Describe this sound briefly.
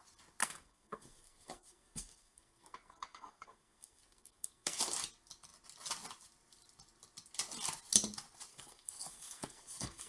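Cardboard case being handled and opened: irregular scraping, rustling and tearing of the cardboard and tape, with sharp knocks and clicks as it is moved and flipped on the table.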